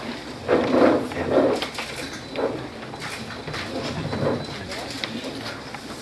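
Low murmur of voices in a hall, with a few soft clicks.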